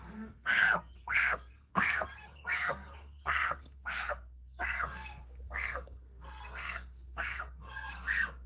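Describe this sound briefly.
Pekin ducklings peeping.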